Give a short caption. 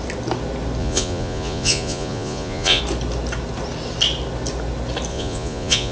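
A person chewing crisp raw green mango, with scattered sharp crunches and clicks.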